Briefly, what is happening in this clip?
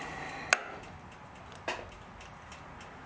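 Hands working a motorcycle's electrical wiring connector: scattered sharp clicks and light knocks.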